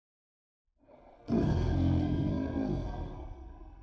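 A lion's roar: after about a second of silence, a short rising growl breaks into one loud roar about one and a half seconds in, which fades away near the end.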